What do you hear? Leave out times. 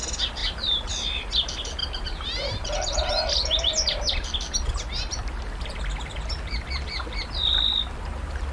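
Canary singing.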